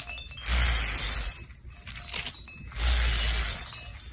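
Plastic baby rattle toy being shaken in two short bursts of bright rattling.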